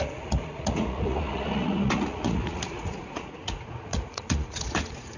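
Hammer striking a thick icicle at an ice dam: repeated sharp cracks of metal on ice at an irregular pace, a few a second.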